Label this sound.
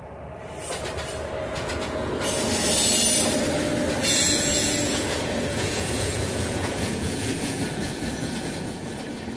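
train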